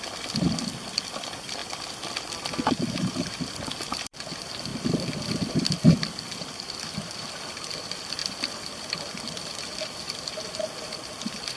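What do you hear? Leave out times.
Underwater ambience.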